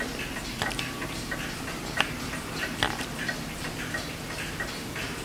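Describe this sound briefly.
Junghans mantel clock's movement ticking steadily, the freshly serviced escapement beating in an even rhythm.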